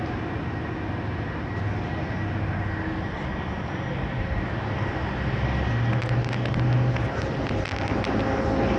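Steady mechanical hum of running machinery, with a low rumble swelling about six seconds in and a quick run of sharp clicks between about six and eight seconds in.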